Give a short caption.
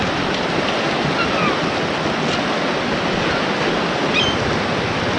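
Steady rush of a fast-flowing river.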